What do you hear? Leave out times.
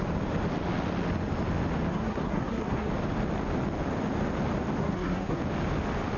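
DJI Phantom quadcopter's electric motors and propellers, heard loud and close from the camera on the aircraft: a steady buzzing rush with an even hum.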